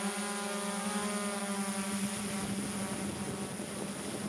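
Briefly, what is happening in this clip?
Multirotor drone's motors and propellers humming at a steady pitch, heard close up, over a rush of wind noise. The hum breaks off and shifts pitch a few times as the throttle changes.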